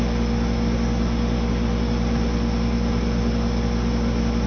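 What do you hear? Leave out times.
Steady electrical hum made of several unchanging tones, with a few faint clicks here and there.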